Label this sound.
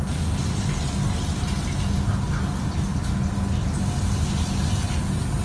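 running water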